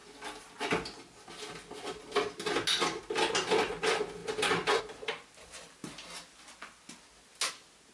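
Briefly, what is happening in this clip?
Hands handling a benchtop band saw's plastic housing and fittings: irregular knocks, clicks and rattles while the upper wheel cover is worked open.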